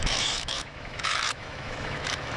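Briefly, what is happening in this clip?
A JCB compact track loader's diesel engine idles steadily with a low rumble.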